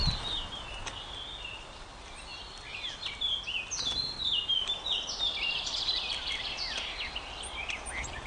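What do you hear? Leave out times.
Small songbirds chirping and calling.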